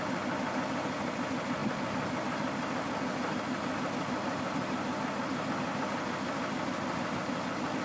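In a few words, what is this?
truck engine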